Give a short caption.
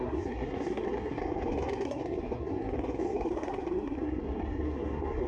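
A car's engine held at high revs through a burnout.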